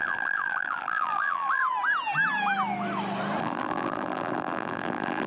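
Police car siren: a rising wail that breaks into a fast yelp, sweeping up and down about four times a second, then slows back into a wail. A low steady drone joins about halfway through.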